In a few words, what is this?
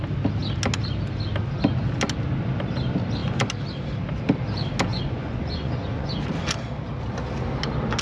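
hand tools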